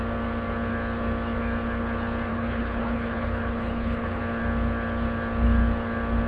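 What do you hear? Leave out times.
Steady electrical mains hum, a buzzy drone of many even tones.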